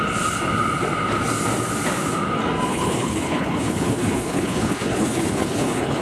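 New York City Subway train pulling out of an elevated station and moving away: a steady rumble of steel wheels on the rails under a steady high-pitched tone, which drops a little in pitch about three seconds in.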